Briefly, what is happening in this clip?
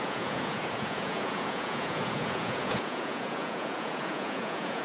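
Steady rush of the Cairn, a river in full spate after heavy rain, its floodwater pouring through woodland.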